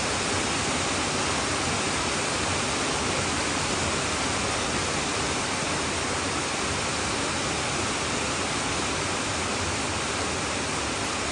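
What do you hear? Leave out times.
Heavy rain falling on a tin roof: a dense, steady hiss with no let-up.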